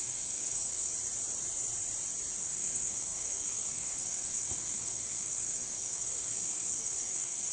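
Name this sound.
hiss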